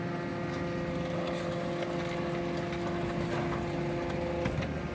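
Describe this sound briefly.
Hydraulic scrap-metal baling press running, its pump putting out a steady, even whine.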